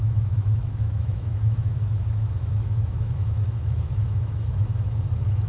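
Supercharged Pro Modified drag cars' engines idling together in a steady low rumble.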